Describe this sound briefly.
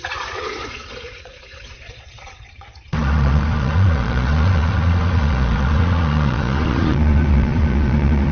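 A few light clicks and a short pour of water from a jug.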